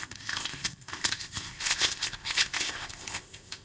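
Plastic wrapper of a basketball trading card pack crinkling in irregular bursts as it is ripped open by hand.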